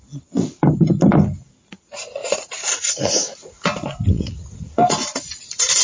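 Tableware handled on a table: a plate set down with heavy knocks about half a second in, then a stainless steel bowl and a spoon clinking and scraping against the plate in a string of short rattles.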